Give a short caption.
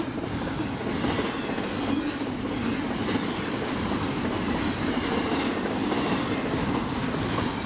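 Double-stack intermodal freight cars rolling past close by: a steady, loud rumble of steel wheels on rail with clickety-clack over the rail joints.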